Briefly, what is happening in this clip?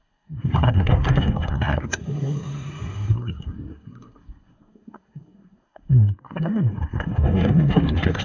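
Scuba diver breathing through a regulator underwater.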